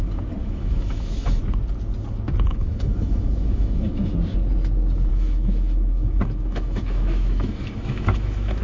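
Car running, heard from inside the cabin: a steady low engine and road rumble with scattered small clicks and knocks, and one sharp click near the end as the front passenger door is open.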